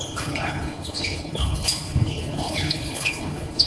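Sports shoes squeaking repeatedly on a wooden badminton court as players move during a rally, with a sharp racket hit on the shuttlecock near the end.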